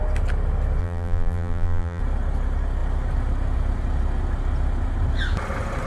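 BMW M440i's turbocharged inline-six idling: a steady low rumble.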